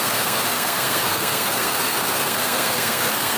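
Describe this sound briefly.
Steady rush of water from a mountain waterfall and the snowmelt stream running beneath a sheet of old snow.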